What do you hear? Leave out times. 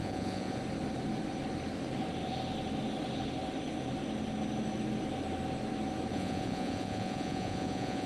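Steady drone of a river boat's engine while under way.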